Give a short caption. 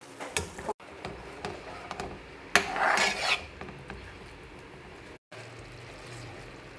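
A spoon scraping and clicking against a frying pan as a thick chilli-garlic sauce sizzles.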